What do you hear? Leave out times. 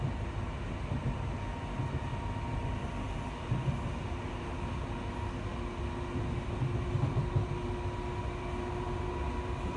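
Inside a British Rail Class 465 Networker electric multiple unit running along the line: wheels rumbling and clicking over the rails, with a steady whine from its Hitachi IGBT inverters and Brush traction motors.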